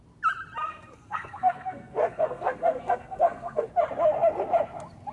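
Excited dog barking and yipping: a fast run of high yaps, several a second, starting about half a second in and breaking off shortly before the end.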